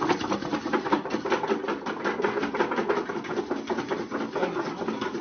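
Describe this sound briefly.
Raw potato wedges shaken hard inside a covered stainless steel bowl, a fast continuous rattle of potatoes against the metal as they are tossed in oil and smoked paprika.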